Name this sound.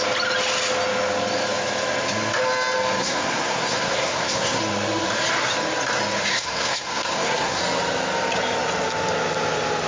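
heat press machine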